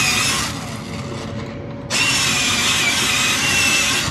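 Electric pencil sharpener running with a high whine as a pencil is ground to a point, in two runs: it stops under a second in, starts again about two seconds in and stops near the end.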